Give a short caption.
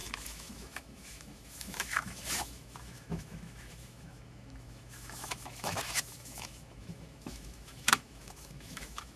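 Hands handling a plastic CD jewel case, its paper booklet and obi strip: scattered clicks and taps of the plastic case and short rustles of paper.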